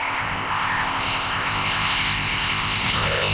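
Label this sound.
jet airliner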